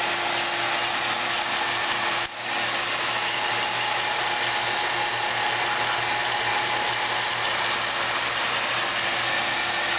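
Electric rotary-vane vacuum pump running steadily at full vacuum, pulling about 29 to 30 inches of mercury to draw volatiles out of the resin. The level dips briefly about two and a half seconds in.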